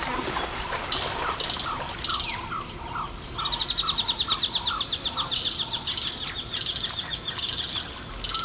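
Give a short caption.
Insects calling in a steady, high, pulsing drone.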